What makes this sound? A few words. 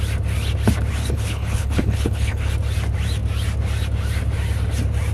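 cloth rubbing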